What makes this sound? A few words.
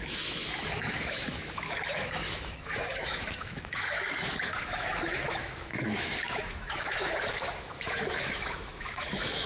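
wading footsteps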